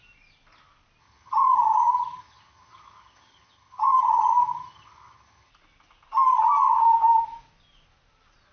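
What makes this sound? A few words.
dove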